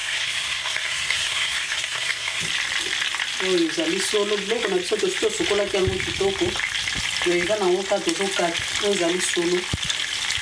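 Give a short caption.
Food frying in hot oil in a pan: a steady, continuous sizzle.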